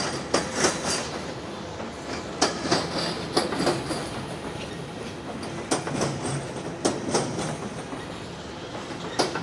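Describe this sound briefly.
Norfolk Southern freight train's boxcars and hoppers rolling slowly past, steel wheels clicking and knocking over the rail joints in an irregular run of clacks over a steady rumble.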